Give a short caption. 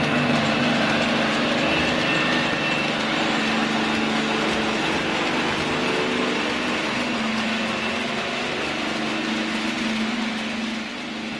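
DCC sound-fitted model locomotives running, their onboard speakers giving a steady engine sound with a regular pulse.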